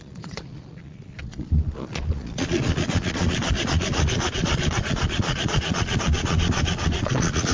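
Hand pruning saw cutting through the trunk of a young wild cherry rootstock, in fast, even rasping strokes that start about two and a half seconds in.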